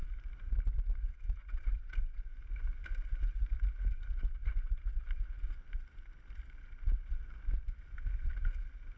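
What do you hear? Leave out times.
Wind buffeting an action camera's microphone during a fast mountain-bike descent on a rough dirt track, with frequent knocks and rattles from the bike over bumps.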